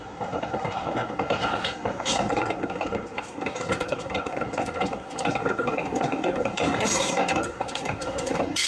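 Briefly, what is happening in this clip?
Metal workshop clatter: irregular clanks and knocks of steel over a steady machine hum.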